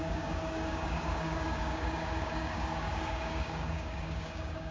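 Norfolk Southern freight train passing close by: the trailing GE ES44AC diesel locomotive rumbles past, then covered hopper cars roll by on the rails. A loud, steady rumble runs throughout, with a steady tone above it.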